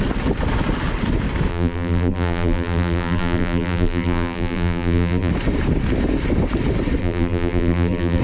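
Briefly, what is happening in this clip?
Wind rushing over a GoPro's microphone and mountain bike tyres rumbling on dry, loose trail dirt while riding.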